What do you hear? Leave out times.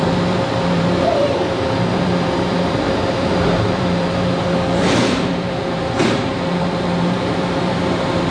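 Makino MAG3.EX five-axis horizontal machining centre with a 174 hp spindle running a cut: a loud, steady machine hum and spindle tone.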